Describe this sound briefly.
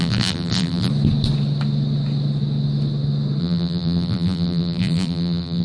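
Small clicks, scratches and scrapes of hands handling a plastic butane torch lighter and working a small Phillips screwdriver in its screws.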